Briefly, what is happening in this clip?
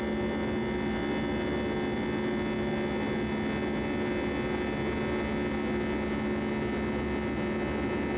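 Airbus A320 jet engine and airflow heard inside the passenger cabin during the climb after take-off: a loud, steady drone with a rushing hiss and steady humming tones.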